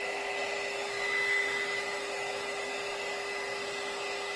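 Small handheld electric heat gun running steadily, blowing hot air to shrink a grip sleeve onto a rod handle: a constant rush of air with a steady low hum and a high whine.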